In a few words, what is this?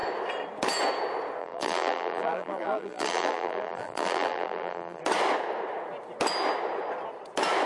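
gunshot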